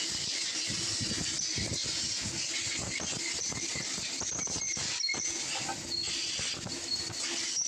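Steady workshop hiss and hum with irregular light metal clicks and knocks as the water line pipe is handled and set onto the Cummins KTA50's cylinder heads, and a few brief high squeaks about four seconds in and again near the end.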